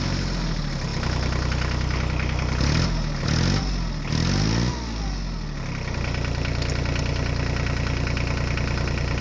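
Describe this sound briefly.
Diesel tractor engine running, its pitch rising and falling as it is revved.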